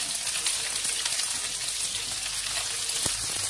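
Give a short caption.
Chopped onion frying in hot oil in a pan with garlic, green chillies and curry leaves.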